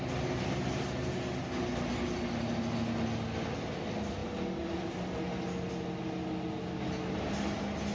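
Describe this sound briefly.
Mercedes-Benz O345 Türk city bus running under way, its engine note shifting up and down in pitch.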